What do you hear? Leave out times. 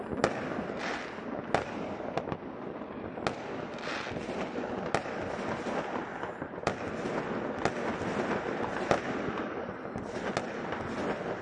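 Fireworks going off all around.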